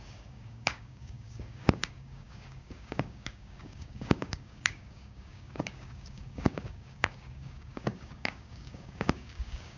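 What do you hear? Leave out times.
Foot and toe joints popping under a chiropractor's hand adjustments.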